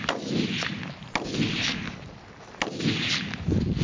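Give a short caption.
Gunfire on a live-fire range.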